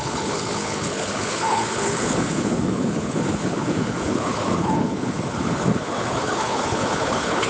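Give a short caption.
Road traffic: cars and vans running and moving off.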